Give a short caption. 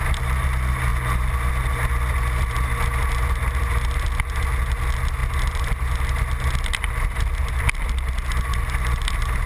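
Yamaha TZ250 two-stroke engine of a superkart, heard on board, running steadily at low revs as the kart rolls slowly back through the pits.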